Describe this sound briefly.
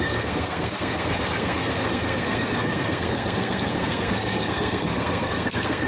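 An engine running steadily throughout.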